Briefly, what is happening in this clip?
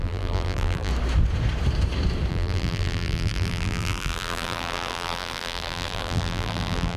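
Strong wind buffeting the camera microphone with a heavy, uneven low rumble.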